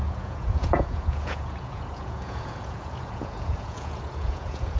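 Water trickling in a small garden pond stream, over a steady low rumble, with one sharp click about a second in.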